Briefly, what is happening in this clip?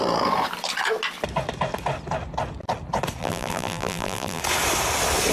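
Mute swan running across water with its wings spread.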